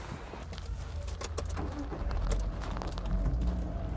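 Low engine and road rumble of a JAC M4 van heard from inside the cabin as it pulls away, growing louder about two seconds in, with scattered light clicks and knocks.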